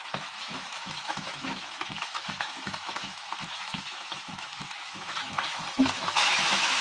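Tilapia steaks shallow-frying in hot mustard oil, a steady crackling sizzle of many small irregular pops. The sizzle grows louder and denser about six seconds in.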